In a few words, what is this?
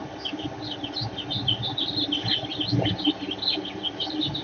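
animal calls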